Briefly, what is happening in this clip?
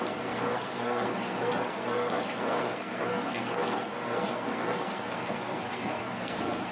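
Steady rain falling, with a treadmill running beneath it under walking steps.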